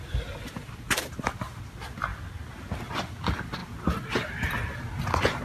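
Footsteps on a concrete floor: a scatter of light, irregular knocks and scuffs.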